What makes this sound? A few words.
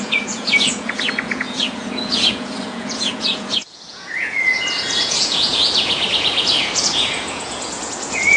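bird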